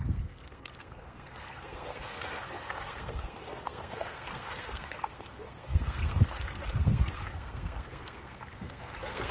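Wind gusting on the microphone over a steady wash of lapping and trickling water, with a few faint splashes and ticks. The strongest gusts come right at the start and again about five and a half and six and a half seconds in.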